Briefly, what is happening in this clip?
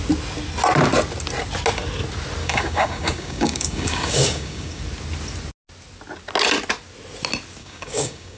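Hands handling an LED mirror and its packaging: plastic film crinkling and rustling, with scattered clicks and taps.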